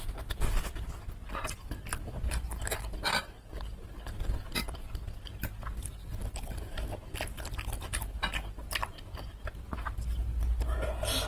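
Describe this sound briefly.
Close-up eating of instant noodles in spicy broth.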